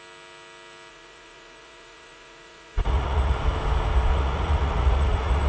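A faint steady electrical hum in near silence. About three seconds in, a steady low rumbling noise cuts in abruptly and carries on much louder.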